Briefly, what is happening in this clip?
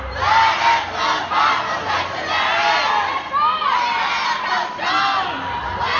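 A large group of teenage band members shouting and cheering together, loud and continuous.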